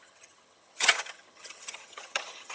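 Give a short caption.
Bamboo being split and pulled apart into thin strips by hand.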